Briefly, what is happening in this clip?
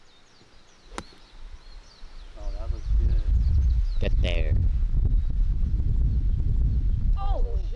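Wind buffeting the microphone with a heavy low rumble, over scattered low voices.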